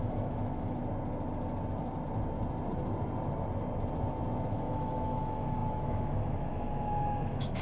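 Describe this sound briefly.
Alstom Citadis Compact tram running along its track, heard from on board.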